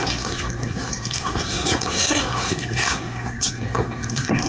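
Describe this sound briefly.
Close-up wet eating sounds: scattered lip smacks and chewing of soft dhido and nettle soup eaten by hand, a few sharp wet clicks spread through.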